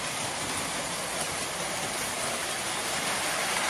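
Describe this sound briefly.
Several tinplate toy trains running at once around a layout: a steady rattling rumble of metal wheels on the track.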